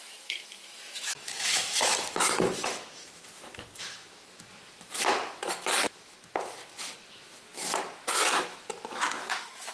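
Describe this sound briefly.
Chef's knife chopping leeks on a plastic cutting board.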